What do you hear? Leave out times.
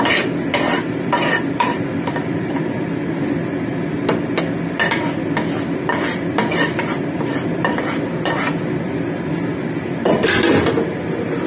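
Wooden chopsticks and a wooden spatula scraping and tapping against a nonstick frying pan as stir-fried bok choy is slid out onto a plate, with scattered clicks and taps over a steady low hum.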